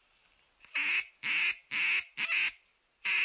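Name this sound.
duck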